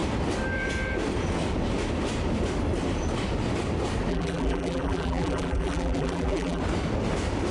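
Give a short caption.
Seino Railway freight train of Hoki 9500 hopper wagons rolling past close by, a steady loud rumble with the wheels clacking rhythmically over the rail joints.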